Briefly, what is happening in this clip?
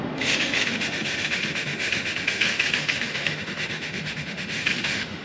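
Hand sanding of a freshly primed sailboat hull with a small sanding pad, in quick back-and-forth strokes.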